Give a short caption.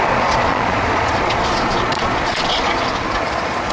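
Soldering work on a laptop DC power jack, as the two black negative wires are soldered onto it: a few scattered faint clicks and crackles from the iron and wires against the jack, over a steady hiss.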